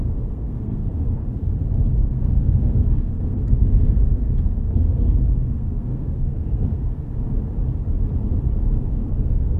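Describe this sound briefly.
Steady road and engine noise of a Hyundai i30 driving at road speed, heard from inside the cabin: a continuous low drone that swells slightly now and then.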